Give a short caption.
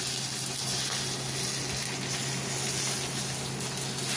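Hot oil poured from a small saucepan sizzling as it hits steamed snapper topped with chopped green onions, the Chinese steamed-fish finishing step.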